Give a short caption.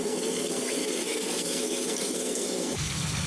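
Breaded chicken fillet deep-frying in a pan of hot oil.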